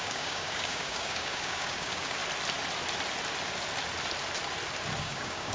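Heavy rain falling steadily: an even hiss with scattered ticks of single drops.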